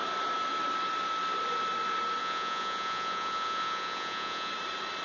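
Small electric blower motor running steadily, a rushing airflow with a high whine over it, cutting off suddenly near the end.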